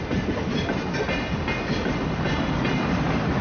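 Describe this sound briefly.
Metropolitan express train coaches rolling past at speed, a steady rumble with wheels clicking irregularly over the rail joints.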